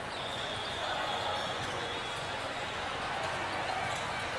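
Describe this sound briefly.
Echoing hall ambience of an indoor volleyball tournament: many voices chattering, volleyballs bouncing on the courts, and short high squeaks now and then.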